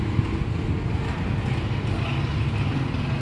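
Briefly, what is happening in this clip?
Mating tortoises.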